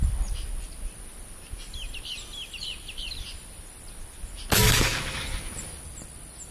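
Air rifle firing a single shot about four seconds in: a sharp crack followed by a shorter, quieter tail that dies away within about a second. Short bird chirps are heard before the shot.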